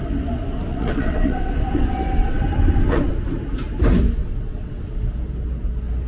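JR commuter train running, heard from inside the front car: a steady rumble with a faint whine that rises slightly in pitch and fades about two and a half seconds in. Three or four sharp knocks, the loudest about three and a half seconds in.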